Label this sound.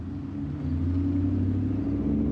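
car engine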